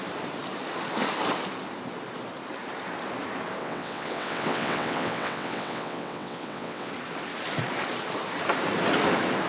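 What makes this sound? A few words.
ocean waves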